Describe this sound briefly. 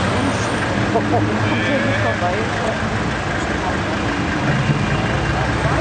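Street traffic: car engines running and shifting in pitch as vehicles move off, with people talking.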